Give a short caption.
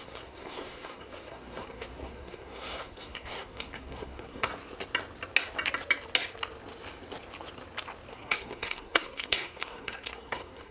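Close-up eating sounds: cutlery clinking and scraping on dishes, mixed with bites and chewing, as many short sharp clicks throughout.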